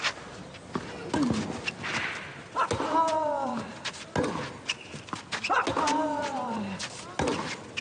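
Tennis rally on clay: racket strikes on the ball about every second and a half, six in all. Several of them come with a player's short grunt that falls in pitch.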